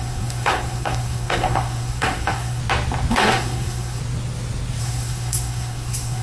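Light, scattered clicks and taps of small screws against the steel mounting plate of a hairpin table leg as the screws are started by hand into the table panel, the loudest about three seconds in.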